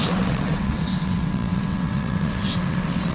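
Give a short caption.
Small quadcopter drone's propellers humming steadily at one pitch, with a few faint, short, high chirps over it.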